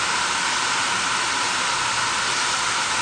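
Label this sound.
background hiss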